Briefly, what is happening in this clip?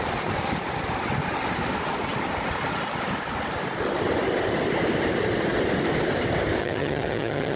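Ocean surf washing up a sandy beach in a steady rush, with wind buffeting the microphone.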